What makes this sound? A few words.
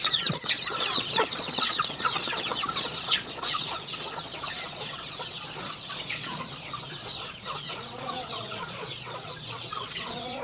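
chicken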